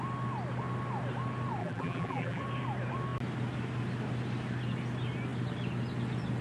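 Emergency vehicle siren sounding in quick repeated falling sweeps, about two a second, over a steady low engine hum. The siren cuts off abruptly about three and a half seconds in, leaving the hum.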